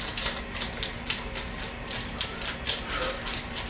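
Foil wrapper of a Prizm football card pack crinkling faintly in the hands as it is pulled open, with many small crackling ticks.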